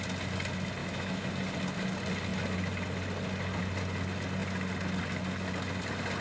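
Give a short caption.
Kubota DC-70 Plus rice combine harvester running steadily under load while cutting and threshing: a steady engine hum with the noise of its working machinery on top.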